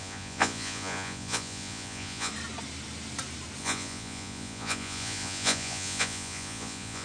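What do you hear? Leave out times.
Horumon (beef offal) sizzling as it cooks, a steady frying hiss broken by frequent sharp clicks and taps of metal utensils.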